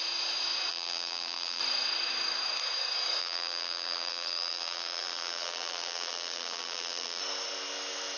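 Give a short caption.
Align T-Rex 600 radio-controlled helicopter running.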